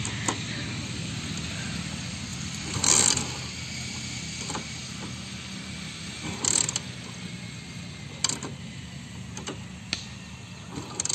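Motorcycle kick-starter kicked over and over, the engine cranking with a short rasp on each kick but not catching: the bike fails to start. The kicks come a few seconds apart over a low steady hum.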